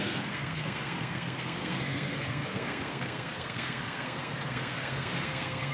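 Electric heat gun blowing steadily, warming carbon-fibre vinyl wrap, over the hum of street traffic.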